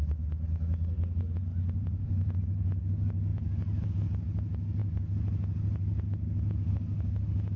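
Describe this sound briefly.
1967 Oldsmobile convertible's engine running steadily at low cruising speed, heard from inside the open car.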